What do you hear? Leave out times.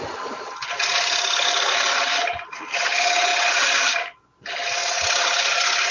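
Turning tool cutting the rim of a spinning maple burl platter on a wood lathe: a hissing shear of the cut.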